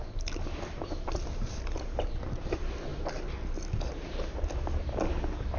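Two people chewing and eating steamed momo dumplings, with scattered soft smacks and wet mouth clicks.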